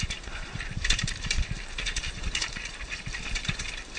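Trail motorcycle going down a rough dirt descent: a dense run of clicks and rattles from the bike and the ground, with irregular low thumps.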